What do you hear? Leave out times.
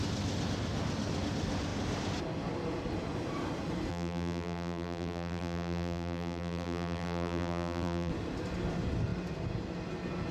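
Freight train of autorack cars rolling past: a steady rumble and rattle of steel wheels on rail and clattering car bodies.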